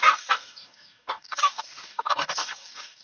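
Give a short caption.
Chickens clucking in short separate calls, mixed with the dry rustle and rattle of corn kernels as a hand scoops them in a plastic bucket.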